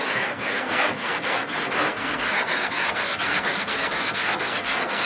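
Sandpaper on a hand sanding block being pushed and pulled over cured body filler on a car trunk lid, a steady quick rhythm of about four strokes a second. The strokes block-sand the filler flat and feather its high spots.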